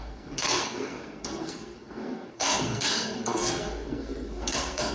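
Several short, sharp scrapes and clicks, spaced irregularly, as kitchen knives are handled at a wall-mounted magnetic knife strip.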